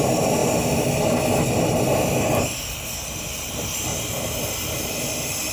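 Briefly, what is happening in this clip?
Oxyacetylene torch flame hissing steadily as it heats a seized blade adapter held under pressure in a two-jaw puller.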